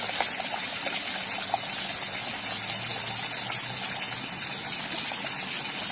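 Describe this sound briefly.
Fountain's thin water jets spraying up and splashing down onto the grated basins, a steady gushing hiss of falling water.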